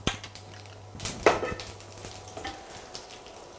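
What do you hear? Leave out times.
Cumin seeds and whole spices sizzling in hot ghee in a nonstick pan, stirred and scraped with a wooden spatula.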